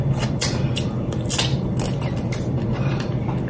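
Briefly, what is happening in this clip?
Close-miked eating of lobster: scattered wet clicks and smacks as small pieces of lobster shell are sucked and chewed, over a steady low hum.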